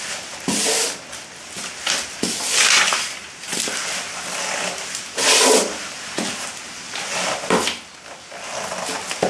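Muddy patent leather dress shoes stepping and shuffling on newspaper, pressing onto a second pair of patent leather shoes: irregular thuds, scuffs and paper rustles, the loudest about 5.5 and 7.5 seconds in and again near the end.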